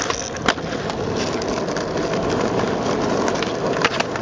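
Skateboard wheels rolling on rough asphalt, a steady grinding rumble. There is one sharp clack about a second in, and a few more clacks near the end as the tail pops and the board flips.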